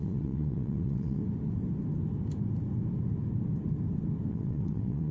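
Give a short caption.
Steady low cabin noise of a jet airliner in flight on its descent to land: engine and airflow rumble heard from inside the cabin at a window seat.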